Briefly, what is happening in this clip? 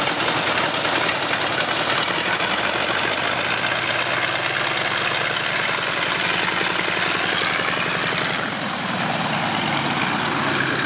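Boeing-Stearman biplane's radial engine running at idle while the plane taxis, a steady rumble of rapid firing pulses.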